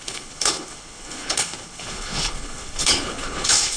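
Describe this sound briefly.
About six sharp, irregularly spaced clicks and knocks, as of small hard objects being handled or knocked, over a low background rumble.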